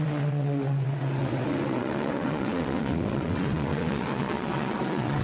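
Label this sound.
propeller airplane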